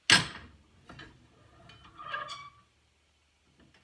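Loud metallic clank about a third of a second in, then lighter clinks and a short ringing scrape about two seconds in, as the steel grass blade of a Husqvarna 525RX brushcutter is turned and reclamped in a bench vise.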